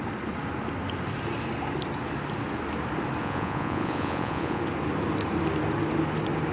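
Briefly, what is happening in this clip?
Steady sound of running, trickling water.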